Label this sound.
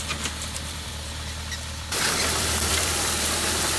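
tractor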